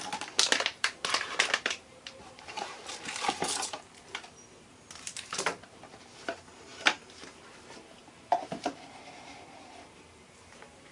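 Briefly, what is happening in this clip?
Cardboard box and its packing being opened and handled.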